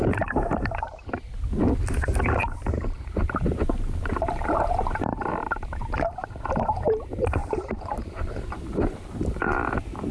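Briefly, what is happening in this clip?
Muffled underwater rumble with irregular knocks and sloshing as lake water moves around a submerged camera's housing.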